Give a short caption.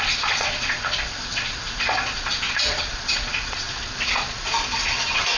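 Tempura-battered whiting fillets sizzling as they fry in hot oil, with scattered clicks and scrapes of a metal utensil against the pan as they are turned and lifted.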